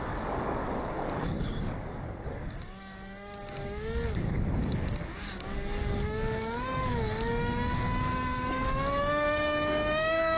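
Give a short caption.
Electric motor and propeller of a Dynam Snow Bird RC plane, heard from the onboard camera, whining at a steady pitch with wind rushing over the airframe.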